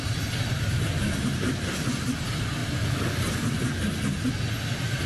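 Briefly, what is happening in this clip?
Electric-hauled passenger train passing close on a viaduct: a loud, steady rumble of wheels on rails.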